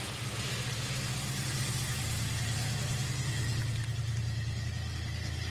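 Old Dodge ramp truck's engine running as the truck drives slowly past and away: a steady, low engine drone with a hiss above it.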